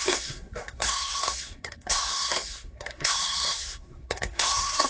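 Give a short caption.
Cordless drill/driver backing out the screws that hold a TV main board.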